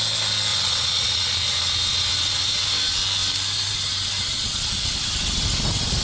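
Handheld cutoff tool with an abrasive disc cutting through the steel tube of a shopping cart's frame to take the wheels off: a steady high grinding hiss, turning rougher and heavier in the last couple of seconds.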